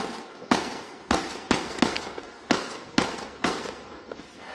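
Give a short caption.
Aerial fireworks exploding.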